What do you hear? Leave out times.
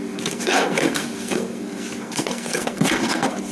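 Packaging being handled: a plastic bag around the router crinkling, with cardboard and paper rustling and tapping in irregular bursts.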